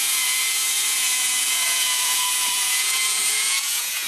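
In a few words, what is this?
circular saw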